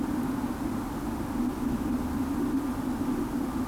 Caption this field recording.
I recently went out of my apartment into the streets of an unknown city; one largely without people. Each year, Prague welcomes millions of visitors. They swarm the attractions, they choke the streets. They guzzle the beer and drop wads of cash on tasteless trifles. Some swoon at the complete Baroqueness of the city; some leave grafitti on the precious monuments. Sometimes, they carelessly laugh at things taken seriously by Praguers, and sometimes they stand in awe at things the locals find banal. Today, it is as if a tornado has come and swept them all away. Not just the visitors, but the locals, too. By government decree, beginning at midnight 16 March, 2020, anyone without a valid reason to be out in public must stay at home. It is for our own safety, and the safety of others. The evening before that, I went out one last time before the curtain is drawn. The planet Venus, bright enough to cast a shadow, hangs in the northern sky.